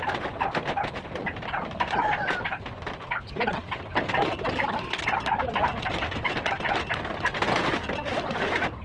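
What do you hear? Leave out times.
Irregular knocks and taps on corrugated metal roofing sheets being fitted, with doves cooing.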